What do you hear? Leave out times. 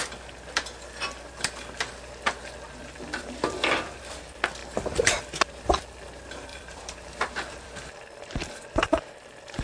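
Kitchen clatter.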